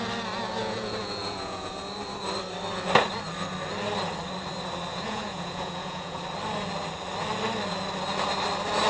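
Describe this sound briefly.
Quadcopter motors and propellers buzzing, the pitch wavering up and down as the throttle changes, over a steady high whine.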